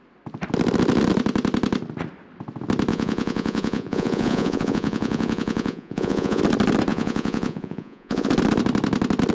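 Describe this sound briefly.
Machine-gun fire in long automatic bursts.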